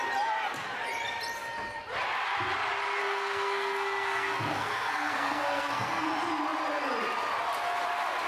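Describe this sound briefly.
Basketball game sounds in a gymnasium: a ball dribbling and bouncing on the hardwood under steady crowd noise and chatter, with a couple of abrupt cuts in the sound.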